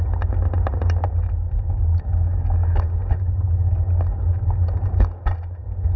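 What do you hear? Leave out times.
Steady wind noise and road rumble on a handlebar-mounted GoPro Hero 4 as a bicycle rolls along pavement.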